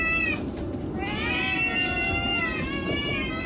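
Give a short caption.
House cats meowing.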